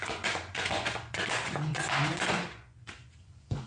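A foil-finish tarot deck being shuffled by hand: a quick run of papery slaps and riffles for a few seconds, then a single tap near the end.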